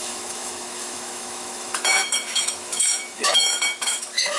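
Steak strips sizzling in a stainless steel skillet. About two seconds in, a metal utensil starts scraping and clinking against the pan as the meat is stirred and turned, with short ringing metallic tones.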